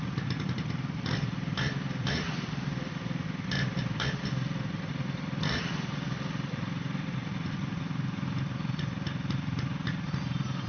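Yamaha RX135's two-stroke single-cylinder engine idling steadily with a fast, even beat. A few sharp cracks sound over it in the first half.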